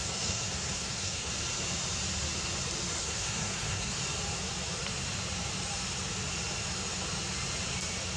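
Steady outdoor background noise: a low rumble with an even hiss higher up and no distinct events.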